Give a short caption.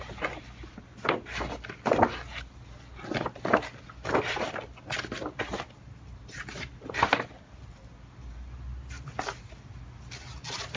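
Stiff, heavy pages of a large wallpaper sample book being turned one after another.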